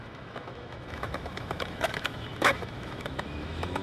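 Skateboard wheels rolling over stone paving slabs: a steady low rumble with scattered clicks, and one sharper knock a little over two and a half seconds in.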